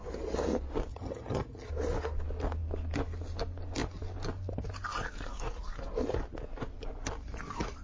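Close-up biting and chewing of soft foam ice (freezer frost): many quick, crisp, irregular crunches.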